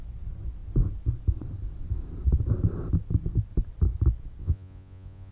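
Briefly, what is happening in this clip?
Underwater camera handling noise inside a water-filled drum: irregular muffled low thumps and knocks as the camera moves and bumps about under water.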